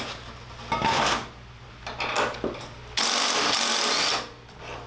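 Cordless impact wrench hammering for about a second as it spins the nut off a go-kart's front wheel axle. A couple of shorter bursts come before it.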